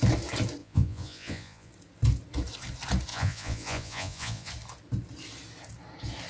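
Silicone spatula stirring thick cornmeal porridge in a non-stick frying pan: faint, irregular squelches, scrapes and soft knocks, with a couple of louder ones near the start and about two seconds in. The porridge is cooked down so far that butter is starting to separate from it.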